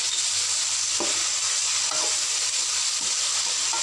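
Long beans sizzling as they stir-fry in a metal wok, with a steady hiss of frying. A metal slotted spatula scrapes and clinks against the wok a few times as the beans are stirred.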